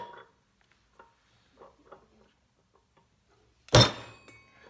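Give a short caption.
Hammer blows on a 19 mm impact socket, driving a new wheel bearing into a dirt bike wheel hub.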